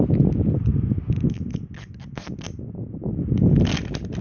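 Plastic wrapping on an L.O.L. Surprise ball being crinkled and peeled by hand, crackling in bursts about one and a half seconds in and again near the end, over a low rubbing noise from the handling.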